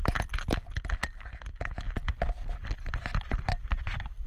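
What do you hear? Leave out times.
Metal harness and leash clip and dog tags clinking and jangling with each step of a trotting small dog, heard up close from a camera strapped to its back, over a steady low rumble of street traffic.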